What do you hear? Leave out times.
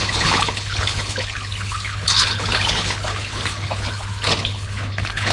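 Water splashing and trickling in a metal basin as shellfish are scrubbed by hand, with a few sharper splashes and clicks of shell through it.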